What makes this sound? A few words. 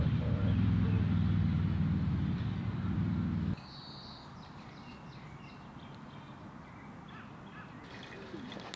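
hum and birds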